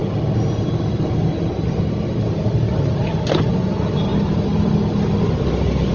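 Steady low rumble of road traffic, with two short sharp clicks, one about three and a half seconds in and another about six seconds in.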